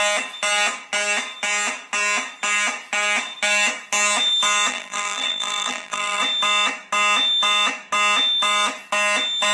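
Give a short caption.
Several Simplex fire alarm horns, driven by a Simplex 4008 panel, sounding together in march time.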